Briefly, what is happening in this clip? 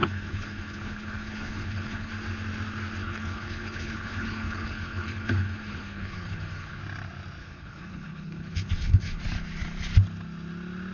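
ATV engine running steadily under throttle while riding.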